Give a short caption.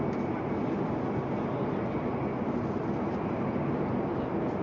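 Metro train running steadily at speed: an even rumble and rush, with a few faint ticks.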